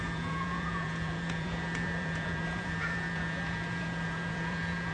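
Steady machine hum with a constant high whine over it, unchanging throughout, with a couple of faint clicks about one and a half and two seconds in.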